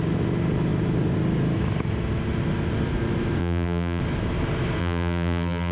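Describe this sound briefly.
BMW S 1000 XR motorcycle's inline-four engine running steadily at low road speed, heard from the rider's position with wind noise on the microphone.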